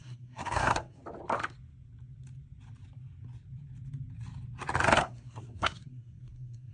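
Sheets of lined note paper rustling and sliding against each other as they are picked up and handled, in a few short bursts.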